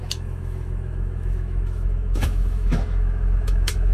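Cummins 6.7-litre inline-six turbodiesel running steadily at idle, heard from inside the car's cabin, with a few light clicks and knocks over it.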